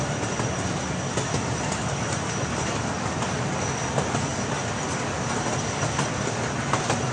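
Amusement-park ride train running along its track, heard from aboard: a steady rumble of wheels with scattered clicks over the rail joints and a thin high whine over it.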